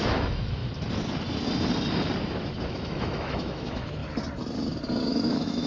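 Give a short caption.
2020 Yamaha YZ125 two-stroke single-cylinder motocross engine running under load as the bike is ridden, its pitch climbing and dropping with the throttle, with a few brief dips in level.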